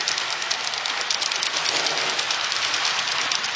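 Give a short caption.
HO scale model ore train of hopper cars rolling past, a steady rush of small metal wheels on the track.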